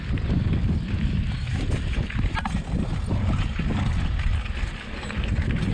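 Wind buffeting the microphone of a moving bicycle, with the hiss of tyres rolling over a rough, grooved road surface. One brief sharp click about two seconds in.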